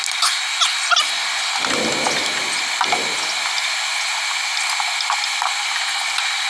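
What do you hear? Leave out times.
Scattered small clicks and snaps of spark plug wire boots being pulled off and pushed back onto a distributor cap, with a couple of duller knocks from hands working in the engine bay. A faint steady high-pitched tone sits underneath.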